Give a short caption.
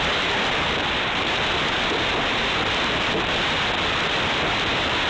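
Taiko drum ensemble playing at full force, so loud that the recording is overloaded and the separate strokes blur into a steady, harsh wash of distorted noise.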